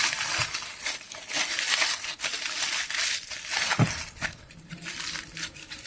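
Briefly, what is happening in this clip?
Aluminium foil crinkling and crackling as it is folded and wrapped by hand around a potato.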